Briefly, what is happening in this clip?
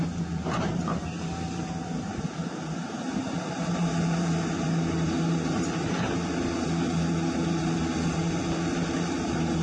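Hydraulic pump of a radio-controlled CAT 336 excavator model running with a steady hum, swelling and easing as the boom and bucket are worked. A few short clicks and knocks come through as the bucket digs into the soil.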